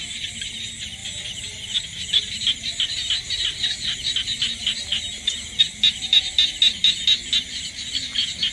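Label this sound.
insects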